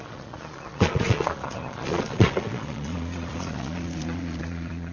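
Knocks and thumps of gear being handled in a car's open hatchback: a cluster about a second in and a sharp one near the middle. A steady low hum sets in at about three seconds and holds.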